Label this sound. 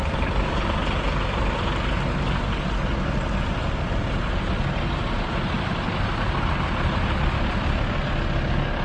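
van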